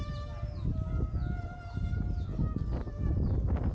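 A rooster crowing, one long drawn-out call lasting about two and a half seconds, over a steady rumble of wind on the microphone and crowd noise.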